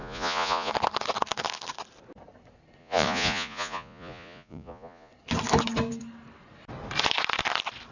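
A car tyre rolling over small objects on asphalt and crushing them: four separate bursts of cracking and crunching with short pauses between, the first as hard candy canes snap under the wheel.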